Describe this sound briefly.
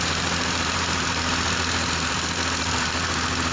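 Diesel engine of a wheeled feller buncher running steadily with a low hum.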